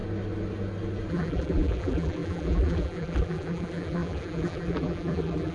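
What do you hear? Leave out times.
Steady low electrical or machine hum with even overtones, unchanging throughout, with a few faint clicks on top.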